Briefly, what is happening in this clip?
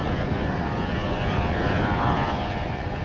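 Fuji T-7 trainer's turboprop engine and propeller running at power on its takeoff roll.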